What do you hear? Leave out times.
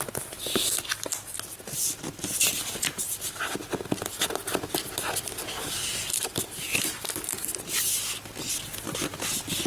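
A cardboard box handled and turned over in the hands: a steady run of small taps, clicks and scrapes of fingers rubbing and gripping the card.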